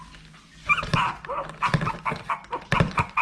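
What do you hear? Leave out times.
Maltese puppy whimpering and yipping in repeated short, high-pitched runs, with scattered clicks and knocks on the cardboard box as it tries to climb out.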